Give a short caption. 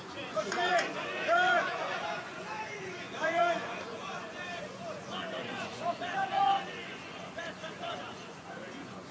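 Men's voices shouting calls across a football pitch in an empty stadium, with no crowd noise behind them.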